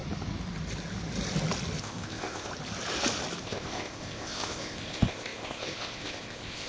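Wind rushing over the microphone, with river water lapping and splashing against the rocks at the edge. A couple of sharp clicks stand out, one just after the start and one about four and a half seconds in.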